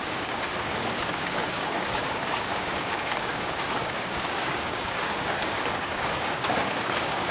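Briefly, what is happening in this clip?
Rain falling steadily: an even hiss of many small drops landing.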